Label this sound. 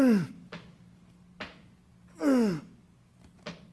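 human grunt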